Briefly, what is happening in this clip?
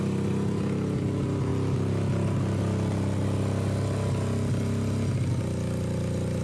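Suzuki GS500 air-cooled parallel-twin engine idling steadily, being warmed up to operating temperature for a compression test.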